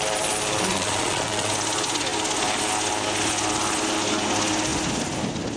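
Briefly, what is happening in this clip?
Airbus transport helicopter flying past and climbing away, its rotor and turbines making a steady mechanical drone.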